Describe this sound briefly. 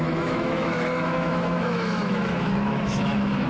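Engines of several old saloon stock cars running hard around an oval, their pitch rising and falling as the drivers rev and back off, with scattered sharp clicks.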